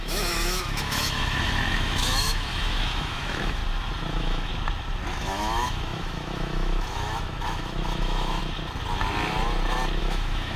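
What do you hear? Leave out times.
Dirt bike engines running and revving through the gears, the pitch climbing in several runs as the bikes accelerate, over a heavy wind rumble on the microphone.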